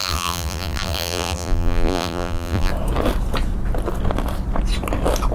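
Crunchy hard-shell tacos being bitten and chewed: a run of sharp, irregular crunches.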